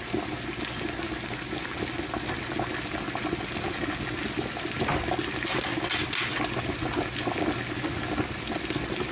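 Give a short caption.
Cream sauce simmering and bubbling in a skillet on the stove, a steady hiss, as a spoon stirs it and clinks against the pan a few times.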